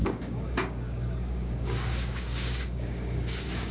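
Dirt late model race car engine running steadily, dropping in level just after the start, with two sharp clicks in the first second. Two bursts of hiss follow, each about a second long.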